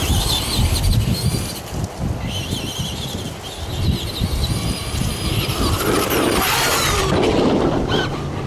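Traxxas Bigfoot RC monster truck's brushed electric motor and gears whining, rising and falling in pitch as it speeds up and slows, with its tyres on grass and dirt. It is loudest at the start, about six and a half seconds in and near the end, and quieter in between.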